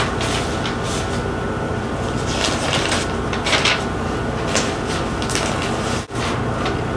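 Newspaper coupon insert sheets being pulled apart and laid down on carpet: short, soft paper rustles now and then.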